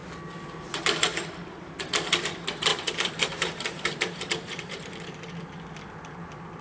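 Level-crossing barrier booms coming down onto their rests and rattling: a rapid clatter of sharp clicks, about five a second, starting about half a second in and dying away by about four and a half seconds in. A faint steady warning-bell tone stops just before.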